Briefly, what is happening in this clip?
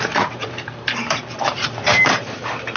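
Cardboard food box being torn up by hand: a series of short ripping and rustling noises.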